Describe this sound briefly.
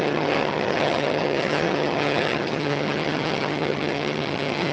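A mixed freight train of tank cars, boxcars and covered hoppers rolling past: the steady noise of steel wheels running on the rails, with a few clicks.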